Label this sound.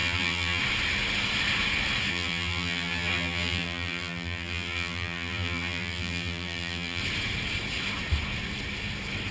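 fire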